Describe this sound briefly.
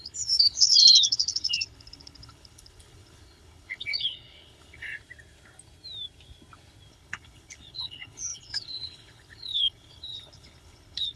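Prairie songbirds singing and chirping in short high phrases, with two louder buzzy trills.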